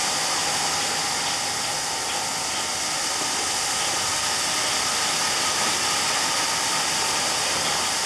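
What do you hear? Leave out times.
Steady running of a large rotating konpeito pan: an even machine hum with a constant hiss as granulated sugar pours into the turning steel pan, with a few light ticks.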